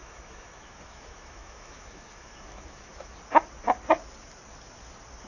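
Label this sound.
chicken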